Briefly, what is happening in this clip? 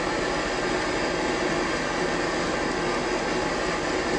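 Steady hiss and hum of a running facial-treatment machine.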